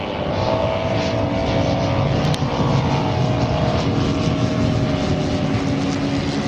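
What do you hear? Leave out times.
Propeller-driven radio-controlled model aeroplane engine droning in flight, more than one engine note at once.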